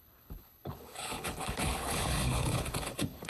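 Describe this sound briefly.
Cardboard shipping box being opened by hand.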